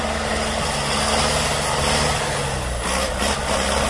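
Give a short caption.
Turbocharged Zetor tractor diesel engine revving up and down under load, with a high turbo whistle rising and falling with each rev.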